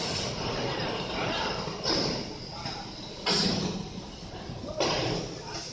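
Indistinct voices over a steady noisy background, with sudden louder bursts about two, three and a half and five seconds in.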